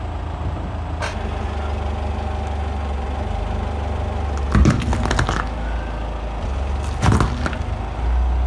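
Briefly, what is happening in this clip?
A car tyre rolling onto plastic toys and crushing them: a series of separate loud cracks and crunches, about seven in all, over a steady low rumble.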